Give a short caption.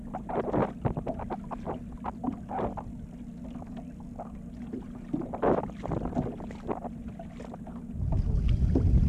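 Small fishing boat under way on choppy water: a steady low motor hum under irregular slaps and splashes of waves against the hull.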